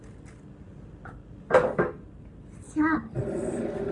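A toddler's two short, loud shouts in quick succession about halfway through, then a held, open-mouthed voice near the end.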